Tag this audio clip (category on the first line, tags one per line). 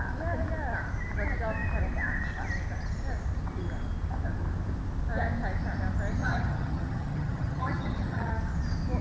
Soundscapes > Nature
artistic-intervention
natural-soundscape
phenological-recording
weather-data
raspberry-pi
modified-soundscape
sound-installation
soundscape
data-to-sound
nature
field-recording
Dendrophone
alice-holt-forest